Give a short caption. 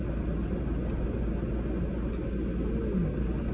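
Steady low rumble of a car idling, heard from inside the cabin.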